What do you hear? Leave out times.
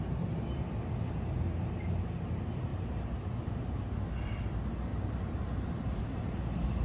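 NJ Transit MultiLevel bilevel passenger coaches rolling past on the track: a steady rumble of wheels on rail.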